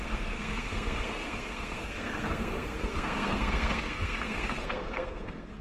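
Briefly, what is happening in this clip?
Mountain bike rolling fast down a rocky dirt singletrack: tyres rumbling over dirt and stones, with wind noise on the action camera's microphone.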